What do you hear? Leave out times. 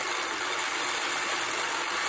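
Whole roasted coffee beans pouring in a steady stream from their bag into a glass mason jar, a continuous rattling hiss of beans sliding and piling up against the glass.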